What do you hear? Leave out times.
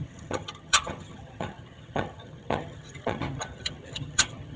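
Hand tools and metal parts being handled during engine repair work: irregular sharp metallic clicks and clinks, about a dozen.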